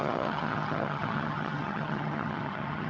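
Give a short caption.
A motor vehicle passing close by out of sight.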